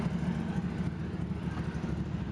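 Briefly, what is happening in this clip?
Engines of vintage racing cars from up to 1947 running loud as the cars drive past.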